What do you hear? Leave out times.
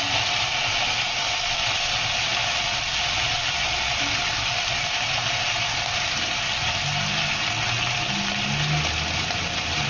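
Chicken wings frying in hot oil in an enamelled cast-iron pot, a steady sizzle as they brown toward golden brown.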